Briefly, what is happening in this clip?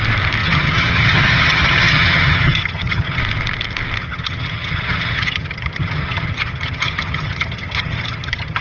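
Skis hissing and swishing through deep powder snow on a fast descent.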